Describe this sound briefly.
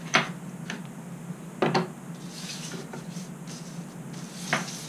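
Small plastic parts and a plastic parts bag handled on a countertop.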